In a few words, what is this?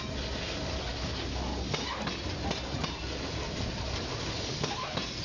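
freight train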